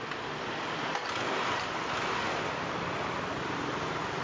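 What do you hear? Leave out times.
Yamaha NMAX scooter's single-cylinder engine running as the newly made kick starter is tested, with a few light clicks.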